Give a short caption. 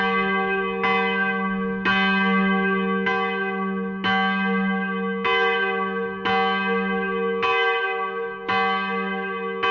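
Swinging 580 kg church bell, cast at Midwolda in 1949 with a strike note of G and swung by a crank drive, ringing as its clapper strikes.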